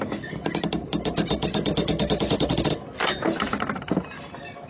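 Rapid, even metallic clicking, about ten clicks a second, for about three seconds, then a few louder knocks.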